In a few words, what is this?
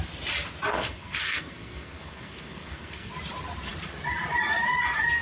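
rooster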